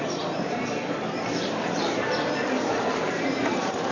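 Indistinct voices in a large indoor arena, mixed with horses and cattle moving on the sand at a steady level.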